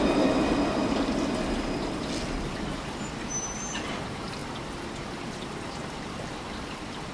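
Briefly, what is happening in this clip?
A light-rail tram pulls into the stop with a loud rush and whining motor tones, one of them falling in pitch as it slows.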